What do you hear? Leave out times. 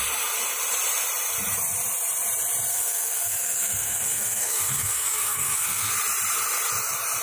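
Several barn owl chicks hissing together, a loud, steady, breathy hiss with no break, the snoring hiss call of young barn owls. Low, uneven rumbles sound beneath it.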